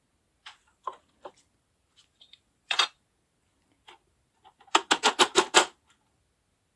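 Hard plastic clicks and knocks from a push-down vegetable chopper being put together and handled: a few single clicks, then a quick run of about seven knocks a little past the middle.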